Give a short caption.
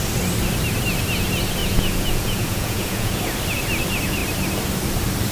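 Wildlife calling across a lake.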